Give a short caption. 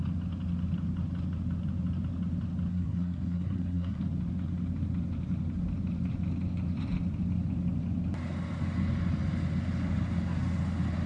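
Kubota combine harvester's diesel engine and machinery running steadily as it cuts rice, a continuous low drone.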